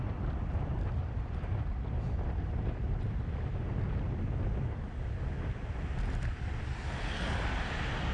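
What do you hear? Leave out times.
Wind rushing over the microphone of a handlebar-mounted camera on a moving road bicycle, mixed with road traffic.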